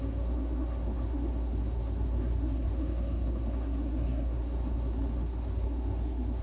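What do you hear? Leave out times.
Steady low machine hum from a nebulizer running, delivering medicated mist for inhalation therapy.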